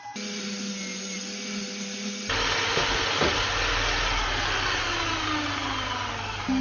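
Corded Bosch PSB drill clamped to a workbench, spinning a brush wheel against a motorcycle swingarm to strip and clean it. A steady motor hum runs under a rough rubbing and scraping noise.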